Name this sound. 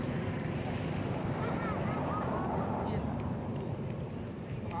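vehicle engine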